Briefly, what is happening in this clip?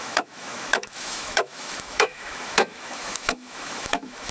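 Machete chopping a green bamboo pole.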